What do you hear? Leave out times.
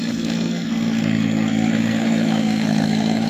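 John Deere 5050D tractor's three-cylinder diesel engine running under load while its rotavator churns waterlogged mud.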